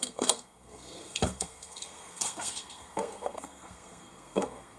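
Small plastic and metal parts being picked up, moved about and set down on a plastic tray: a scatter of light clicks and clacks, the strongest about one and a half seconds in.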